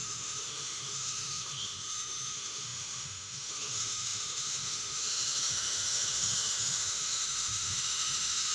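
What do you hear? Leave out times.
Electric motor and gearbox of a 1/10-scale RC crawler whirring steadily as it drives.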